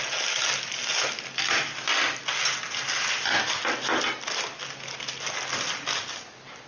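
Clear plastic sleeves crinkling and rustling as they are handled and opened, with light clinks of the metal knife, fork and spoon inside. The handling stops about six seconds in.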